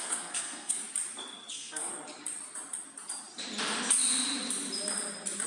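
Table tennis rally: a series of sharp clicks as the ball strikes rackets and the table, some with a short ringing ping. A voice is heard in the background from about three and a half seconds in.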